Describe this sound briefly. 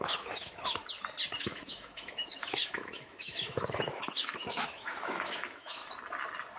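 A mixed aviary of small finches and waxbills chirping and calling together: a continuous busy chatter of many short, high calls overlapping.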